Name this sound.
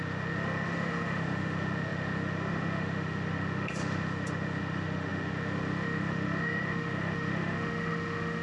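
UTV engine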